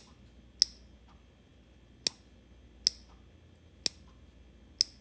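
Opened ME-8111 snap-action limit switch clicking six times at uneven intervals as its plunger is worked by hand.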